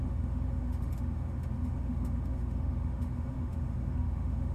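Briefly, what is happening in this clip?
A steady low hum with several fixed tones above it and scattered faint clicks, unchanging throughout.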